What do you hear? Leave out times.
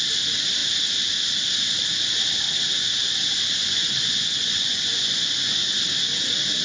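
Steady insect chorus: a continuous high-pitched drone that does not change or break.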